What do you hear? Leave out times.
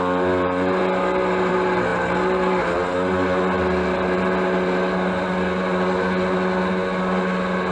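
RC speedboat's motor running at speed, heard close up from the deck: a steady pitched drone over the rush of water along the hull.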